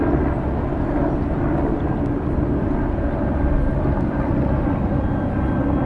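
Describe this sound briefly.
A steady low outdoor rumble, even throughout, with no distinct events.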